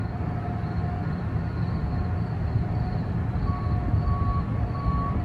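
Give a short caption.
Ballast regulator's diesel engine running down the track, a steady low rumble.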